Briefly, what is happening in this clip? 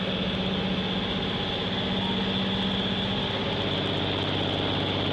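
1957 Mack B-75 truck engine running steadily at road speed, heard from inside the cab, with a steady high hiss over the engine drone.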